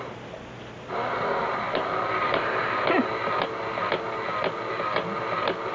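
Itazura Bank cat coin bank's motor running, triggered by a cat pressing its coin plate: a steady whir with a click about twice a second, ending with a short meow.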